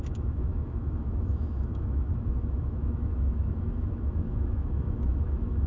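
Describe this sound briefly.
Steady low rumble of a car's road and engine noise heard from inside the cabin while driving on a snow-covered highway.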